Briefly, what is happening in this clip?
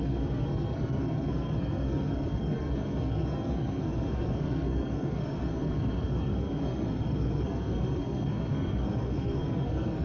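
Jet airliner engines running steadily: a loud, even rumble with a thin, steady high whine above it, holding unchanged throughout.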